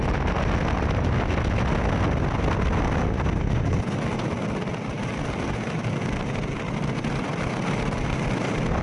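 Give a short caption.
Road and wind noise heard from inside a moving car: a steady rush with heavy wind buffeting on the microphone.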